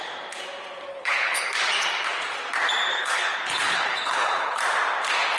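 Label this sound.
clapping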